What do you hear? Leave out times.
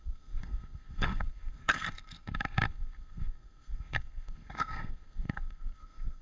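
Footsteps pushing through dry bracken, long grass and young pine branches.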